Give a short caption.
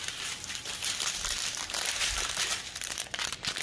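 Small clear plastic bags of resin diamond-painting drills crinkling as they are handled and shuffled, a continuous crackle of plastic with many small sharp clicks.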